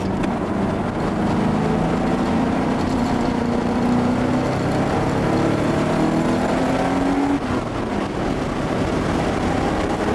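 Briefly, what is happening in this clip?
The air-cooled turbocharged flat-six of a 1979 Porsche 930 Turbo at full track pace, heard from inside the cabin.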